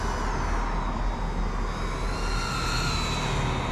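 GEPRC CineLog 35 cinewhoop quadcopter in flight, its motors and propellers giving a whine whose pitch rises and falls with throttle changes, over a steady low rumble.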